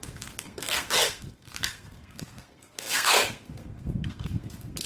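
Packaging being handled: two brief crinkling rustles, about a second in and about three seconds in, with quieter rustling and handling noises between.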